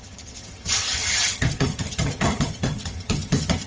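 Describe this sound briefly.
Fingertips pressing and patting a ball of yeast dough flat on a floured wooden tabletop.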